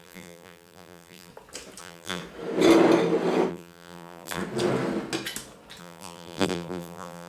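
Clinking and knocking of dishes and eating utensils at a meal table. There are three louder noisy stretches, about two, four and a half and six and a half seconds in.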